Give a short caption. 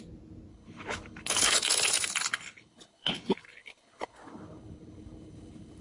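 A slime-filled rubber balloon handled, snipped open with scissors and squeezed, in repeated noisy bursts of rubbing and squishing as slime is pushed out of it into a glass bowl.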